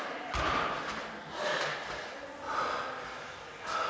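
A single heavy thump about half a second in as an athlete's feet land on the rubber gym floor, kicking down out of a handstand against the wall, followed by heavy, gasping breaths from the exertion.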